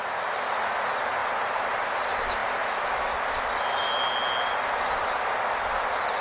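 Steady rushing outdoor noise with a few brief high bird chirps from about two seconds in. A thin whistle is held for about a second near the middle, and low rumbles come and go in the second half.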